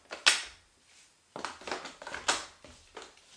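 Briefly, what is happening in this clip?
Clear plastic water reservoirs being pulled out of and pushed into the rear of Roborock robot vacuums: several sharp plastic clicks and knocks, with quieter rubbing and handling between them.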